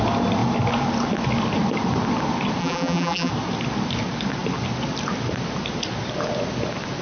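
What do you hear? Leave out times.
Someone eating ice cream close to the microphone.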